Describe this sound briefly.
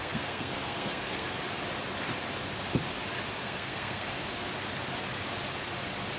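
Steady, unchanging rushing noise of running water.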